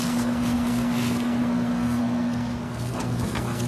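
A steady low electric hum from a nearby machine, with a few soft rustles in the first second or so.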